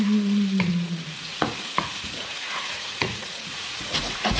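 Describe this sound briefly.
Chopped red onion sizzling in olive oil in a frying pan, stirred with a wooden spatula: a steady frying hiss under repeated knocks and scrapes of the spatula on the pan.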